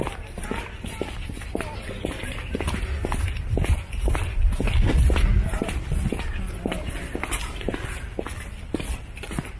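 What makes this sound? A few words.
footsteps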